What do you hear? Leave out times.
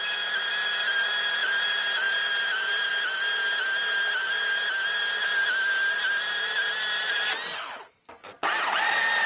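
Makita DPB180 cordless portable bandsaw running an 8–10 teeth-per-inch blade through metal flat bar: a steady motor and blade whine.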